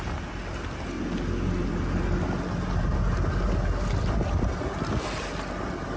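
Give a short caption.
Wind buffeting the microphone over the low running of a jet ski engine at slow speed.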